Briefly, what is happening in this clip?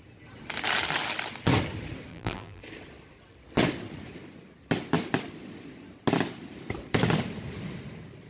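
Aerial fireworks shells bursting overhead: about a dozen sharp bangs at uneven intervals.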